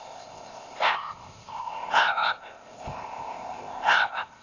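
Shiba Inu-type dog barking, four short sharp barks about one to two seconds apart.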